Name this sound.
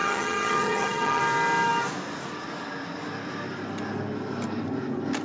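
horn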